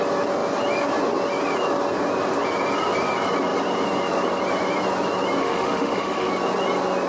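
Chichibu Railway 1000 series electric train (ex-JNR 101 series) running at speed, heard from the driver's cab. A steady running noise with a low hum and a high, wavering whine.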